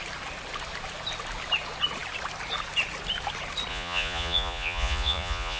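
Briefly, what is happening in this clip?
Outdoor ambience of small birds chirping in short high calls over a steady rushing hiss.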